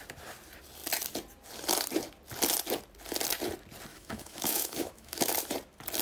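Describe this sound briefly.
Hands squishing and pressing glossy slime, with irregular wet crackling pops that grow denser.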